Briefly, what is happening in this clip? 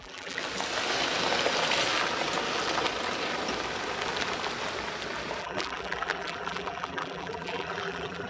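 Ford Ranger pickup driving off across gravel, engine running and tyres rolling, heard as a steady rushing noise.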